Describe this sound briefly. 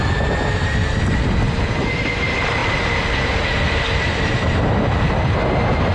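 Electric go-kart motor whining at speed.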